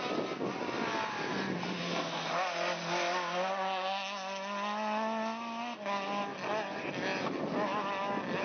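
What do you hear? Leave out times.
Competition car engine revving hard through a slalom course.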